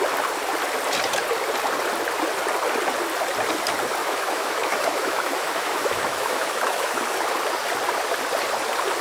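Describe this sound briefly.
A forest stream flowing steadily, a continuous rushing of water.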